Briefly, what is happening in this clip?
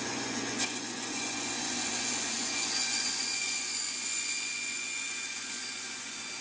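Benchtop band saw cutting through a Citadel Boss-25's factory plastic stock, a loud steady rasp over the motor's hum.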